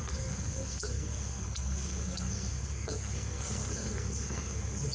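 Outdoor ambience: a steady high-pitched insect drone with a low rumble, a few sharp clicks spaced about a second apart, and a short high chirp near the end.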